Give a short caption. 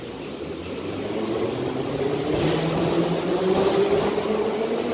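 A metro train accelerating along the platform: the whine of its traction motors rises slowly in pitch over running noise that grows steadily louder.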